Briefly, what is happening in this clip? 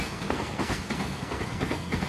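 A container freight train hauled by a JR Freight EF210 electric locomotive passes close by.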